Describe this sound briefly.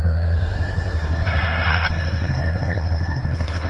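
Diesel-electric locomotive working.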